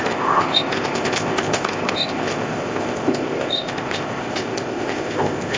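Modernized Dover traction elevator car riding up, a steady ride noise with a short high beep three times, about a second and a half apart, as the car passes floors.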